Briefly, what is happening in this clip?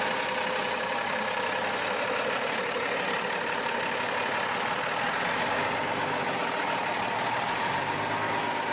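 Mercedes-Benz Unimog engine working steadily under load as the truck crawls up a steep off-road slope.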